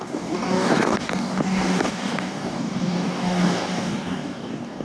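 Road traffic: a car running past on the street, with several sharp clicks in the first half.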